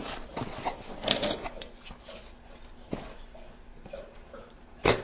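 A box and its packaging being handled and opened by hand: scattered rustles and light knocks, the loudest near the end.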